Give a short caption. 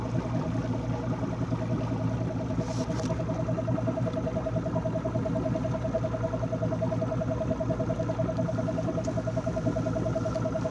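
Boat outboard motor running steadily with an even hum.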